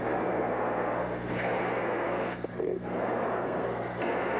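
Loud rushing noise on the F-14 Tomcat's cockpit intercom and radio recording, cutting in and out abruptly several times, over a steady low electrical hum.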